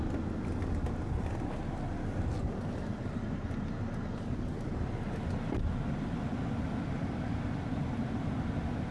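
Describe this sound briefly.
Steady rush of the climate-control blower and running engine heard inside a 2008 Cadillac CTS cabin.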